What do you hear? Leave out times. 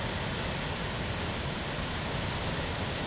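A wide waterfall cascading over stepped rock ledges into churning white water: a loud, steady rush of falling water that stays even throughout.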